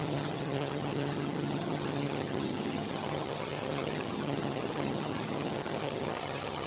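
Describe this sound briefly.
Motorboat engine running steadily under way, over the rushing, hissing spray of the churning wake behind it.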